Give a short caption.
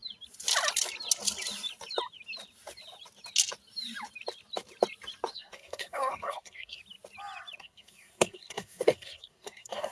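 Grey francolin chicks giving many short, soft cheeping calls in quick succession.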